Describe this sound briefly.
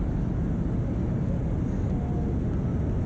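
Wind buffeting the microphone: a loud, steady low rushing noise that doesn't let up.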